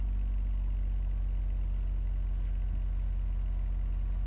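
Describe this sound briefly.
Ford Freestar V6 exhaust at a steady fast idle of about 2000 RPM, a constant low rumble, while Sea Foam top engine cleaner is drawn in through the throttle body to clear carbon deposits.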